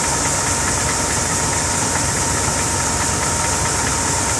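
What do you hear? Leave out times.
Bizon Z040 combine harvester running steadily while it unloads grain through its auger into a trailer: a constant engine drone with a thin, steady whine over it.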